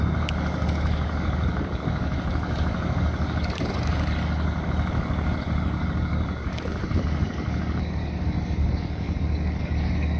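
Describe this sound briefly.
Farm tractor engine running steadily with a low hum while it pulls a loaded cart.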